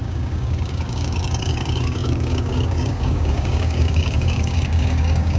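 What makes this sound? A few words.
car engine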